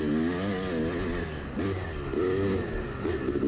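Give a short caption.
Yamaha 250 two-stroke dirt bike engine revving hard as it is ridden fast, its pitch climbing and falling over and over as the rider works the throttle and gears.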